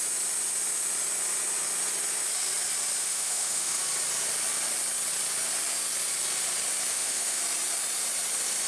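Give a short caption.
Wood-Mizer LT15 portable bandsaw mill's band blade sawing through a white oak log, driven by its engine.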